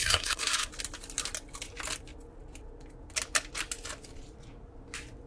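Foil wrapper of an Upper Deck Series 1 hockey card pack being torn open and crinkled: a dense run of tearing and crackling for about two seconds, then a few shorter crinkles as the wrapper is peeled off the cards.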